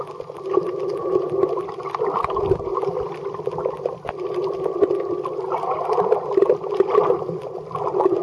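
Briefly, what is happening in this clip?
Muffled underwater noise picked up by a camera submerged in a waterproof housing: a steady churning wash of water that swells and fades irregularly, with a few faint low thuds.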